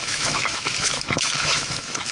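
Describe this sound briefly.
A hiker's footsteps crunching through leaf litter and twigs on a forest trail, with brush rustling as it is pushed past.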